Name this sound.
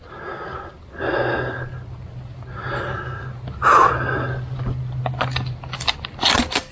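footsteps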